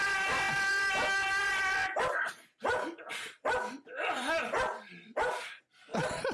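A dog barking and yipping in short bursts, after one long held cry at the start.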